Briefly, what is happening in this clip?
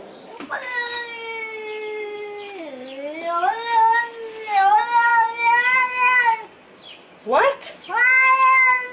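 A cat yowling in long, drawn-out meows that waver up and down in pitch.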